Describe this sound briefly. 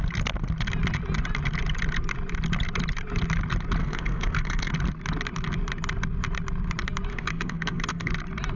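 Wheels rolling over a dirt track on a dog-drawn rig, with steady wind buffeting on the camera's microphone and a constant fine rattle of clicks.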